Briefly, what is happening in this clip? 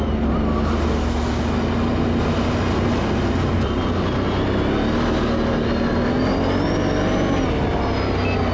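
A vehicle engine running under way, its pitch rising and falling again and again as it speeds up and eases off, over a steady low rumble.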